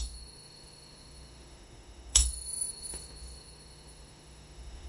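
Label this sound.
silver coin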